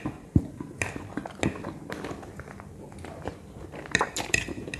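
Metal fork clinking and scraping on a plate while noodles are eaten, with soft chewing between the clinks. Several sharp clinks come close together about four seconds in.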